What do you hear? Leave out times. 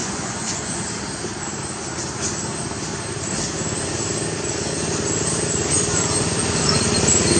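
Road traffic noise.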